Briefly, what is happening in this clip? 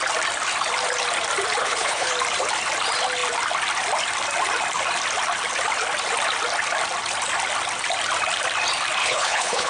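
Running stream babbling steadily, an even rush of water.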